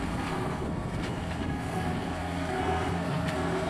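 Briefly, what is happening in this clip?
Skid steer loader engine running steadily under load, driving the hydraulic drum of a landscape rake as it works over soil and turf, with scattered clicks and knocks.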